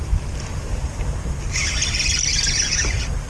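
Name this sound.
fishing reel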